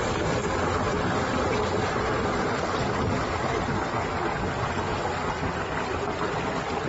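Paddle wheel of a fibreglass two-seater pedal boat churning water: a steady splashing that slowly fades as the boat moves away.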